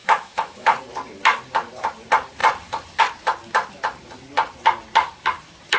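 Metal lid of a rice pot on a wood fire clinking and rattling as steam from the boil lifts and drops it, about four quick metallic clinks a second, stopping about five and a half seconds in.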